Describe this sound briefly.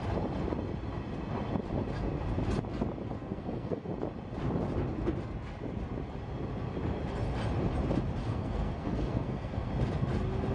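Freight train of container flat wagons loaded with empty bauxite containers rolling past: a steady rumble of steel wheels on the rails, with repeated clicks and knocks as the wheels pass over the track.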